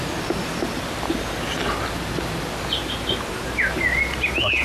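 A bird calling, a few short high chirps followed by a brief call that swoops up and down, over faint outdoor background with scattered small clicks.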